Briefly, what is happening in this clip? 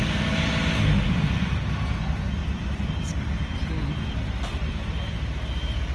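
Construction-site machinery engine running steadily in a low rumble.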